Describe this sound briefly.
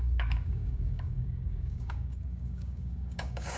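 Handling noises on a chainsaw at the workbench: a few light knocks.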